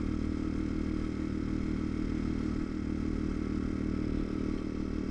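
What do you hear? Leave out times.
TaoTao TBR7 motorcycle engine running steadily while the bike cruises along at an even speed.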